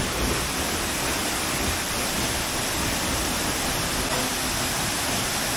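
Benang Stokel's twin waterfalls pouring into their pool: a steady, even rushing hiss with no breaks.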